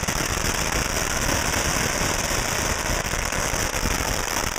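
Strings of firecrackers going off in a dense, continuous rapid-fire crackle of bangs, starting to thin into separate cracks at the very end.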